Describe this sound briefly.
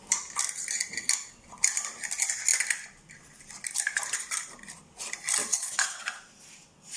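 Wire whisk stirring thick cake batter in a plastic mixing bowl.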